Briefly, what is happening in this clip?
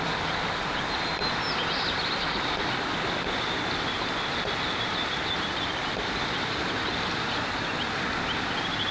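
Open-air ambience with a few faint bird chirps and scattered small clicks. Later on a passing vehicle grows steadily louder.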